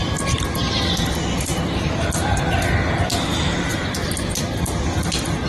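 A rooster crowing faintly, over scattered light sharp ticks.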